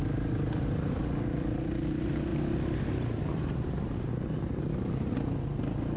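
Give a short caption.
Dirt bike engines running at cruising speed, led by the steady note of the bike that carries the microphone, with road and wind noise.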